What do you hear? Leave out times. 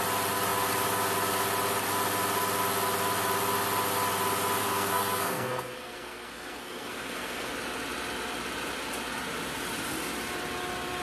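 Diesel injection pump test bench turning a 6D16 inline injection pump on a fuel delivery test, running with a steady hum and whine.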